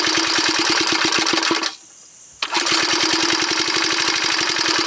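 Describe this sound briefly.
Small single-cylinder piston-valve gasoline engine firing in a series of short runs.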